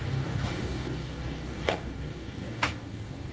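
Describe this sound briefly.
Steady low rumble of roadside street-stall ambience.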